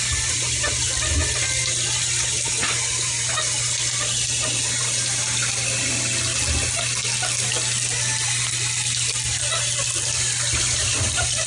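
Thin stream of water from a garden hose running steadily, splashing onto a young alligator's head and the wet concrete floor.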